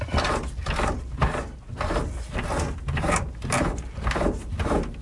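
Mechanical rotary steering helm being turned by hand, its gear drawing a new outboard steering cable in, with a run of clicking, scraping strokes a few times a second.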